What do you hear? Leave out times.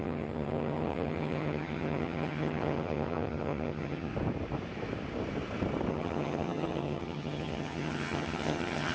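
Boeing 737-300's twin CFM56-3 turbofan engines at takeoff thrust through the takeoff roll and lift-off.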